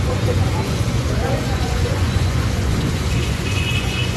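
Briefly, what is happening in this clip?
Heavy downpour on a paved street: a steady hiss of rain hitting wet pavement and standing water.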